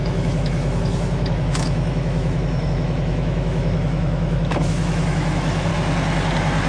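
Semi-truck's diesel engine pulling at low speed, heard from inside the cab: a steady low drone that grows stronger right at the start, with two light clicks, about 1.5 and 4.5 seconds in.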